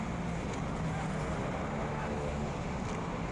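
Road traffic close by: vehicle engines running with a steady low hum.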